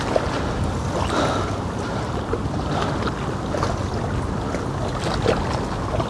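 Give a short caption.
Wind blowing across a choppy lake and small waves lapping at the reedy bank, a steady rushing wash of noise.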